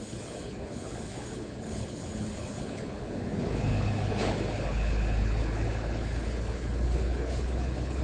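Hong Kong double-decker electric tram pulling away, over a steady rumble of the car. A strong low motor hum comes in about four seconds in and cuts off suddenly shortly before the end.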